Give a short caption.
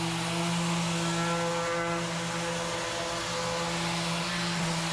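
Scattered knocks and taps of wooden parts being handled on a workbench.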